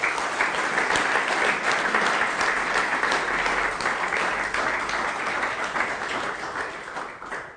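Audience applauding: dense, steady clapping from many hands that tapers off and stops near the end.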